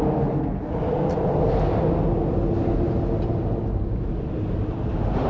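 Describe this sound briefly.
Steady mechanical rumble with a low, even drone, like a motor running.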